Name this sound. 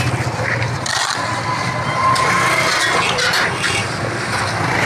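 shovel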